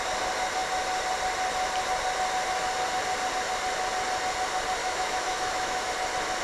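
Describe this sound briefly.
Mini fiber laser marking machine running, a steady whirring hum of its cooling fans with one clear held tone.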